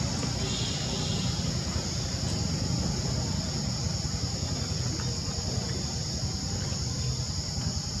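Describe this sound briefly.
Outdoor ambience: a steady high drone of insects over a low engine rumble, with traffic swelling and fading a few times.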